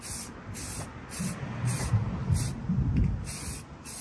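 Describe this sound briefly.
Paint being sprayed.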